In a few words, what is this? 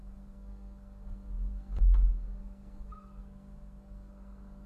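snooker balls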